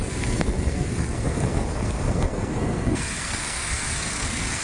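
DJI T10 agricultural drone's spray system running in a test spray: pump and spinning centrifugal nozzles with a steady hiss of spray over a low rumble. About three seconds in the rumble drops and the hiss gets brighter, and the sound cuts off abruptly near the end.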